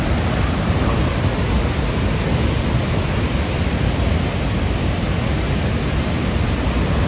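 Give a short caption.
Huka Falls on the Waikato River: a steady, loud rush of powerful white water, with no breaks or changes.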